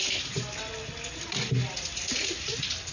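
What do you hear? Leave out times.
Kittens scuffling on a burlap sack in a wooden crate: rustling and scratching.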